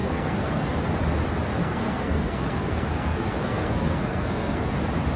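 Steady rushing of a river, an even noise with a low rumble underneath and no separate events.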